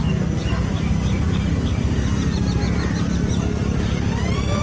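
Small electric motor and propeller of a foam RC F-22 Raptor jet whining up in pitch about four seconds in as the throttle is opened, then holding steady, over a steady low rumble. A run of short high chirps sounds in the middle.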